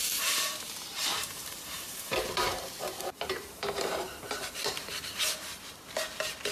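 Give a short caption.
A bánh xèo crepe sizzling in a nonstick wok, fried in the coconut oil released from its own coconut-milk batter with no added oil, with irregular scraping strokes as the wok is tilted and a wooden spatula works the crepe.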